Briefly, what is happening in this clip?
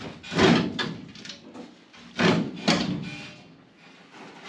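Heavy steel trunk floor panel with its wheel tubs banging and scraping against the car body as it is forced into a tight fit. Loud metal clunks and scrapes come in three bursts, the last one longer.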